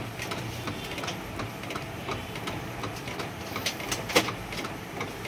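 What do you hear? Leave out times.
Epson L8050 inkjet printer printing directly onto a PVC card.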